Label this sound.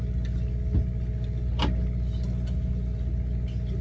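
boat engine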